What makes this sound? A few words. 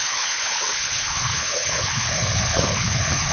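waterfall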